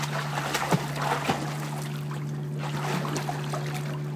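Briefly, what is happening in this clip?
Water splashing as a child swims through a small backyard pool.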